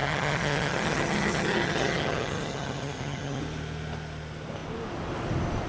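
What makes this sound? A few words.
engine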